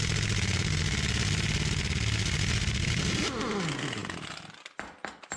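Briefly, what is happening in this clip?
Clunks, knocks and scrapes from hands-on work on a Ram 2500's front wheel, whose wheel bearing is worn out and lets the wheel rock loose.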